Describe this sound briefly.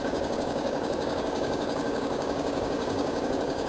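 Baby Lock Solaris embroidery machine stitching at a steady, even speed, the needle running in rapid strokes.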